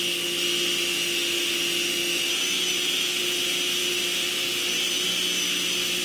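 Rock&Rocker 1800-watt electric pressure washer running steadily, a constant motor-and-pump hum with a high whine over it. It measures about 74–75 dB at seven feet, fairly quiet for its rating.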